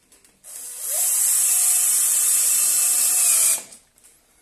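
Cordless drill-driver running for about three seconds, driving a long screw into a pool table's wooden cushion rail until it is nice and tight; its pitch rises as it spins up and it stops abruptly. A short sharp knock comes near the end.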